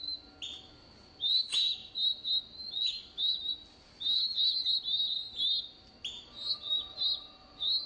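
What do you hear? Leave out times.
Baby birds cheeping in rapid runs of short, high-pitched chirps, with a few sharp clicks among them.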